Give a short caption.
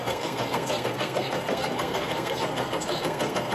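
Brother electric sewing machine running steadily, its needle stitching through thick tapestry-blanket fabric in a fast, even rattle of stitches.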